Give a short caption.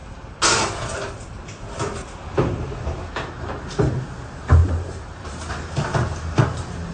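Metal baking tray scraping onto an oven's wire rack.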